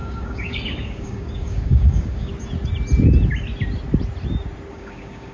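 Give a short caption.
Songbirds singing and calling around a pond.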